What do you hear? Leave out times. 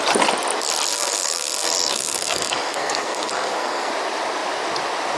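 Fly reel drag buzzing as a hooked trout pulls line off. There are a few clicks.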